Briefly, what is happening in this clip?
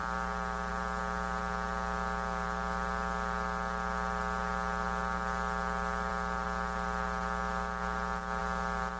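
Steady electrical buzz in the audio feed, a drone of many evenly spaced tones over faint hiss that does not change.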